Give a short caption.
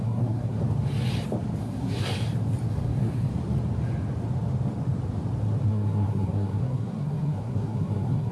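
A steady low hum of background noise.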